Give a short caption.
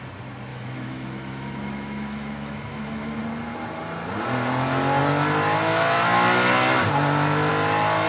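Porsche 718 Cayman GT4 Clubsport's flat-six racing engine heard from inside the cockpit.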